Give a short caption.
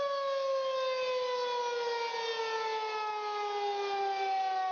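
Federal Signal 2001-SRN 12-port electromechanical siren sounding its steady alert tone, swelling and fading slightly as the horn rotates.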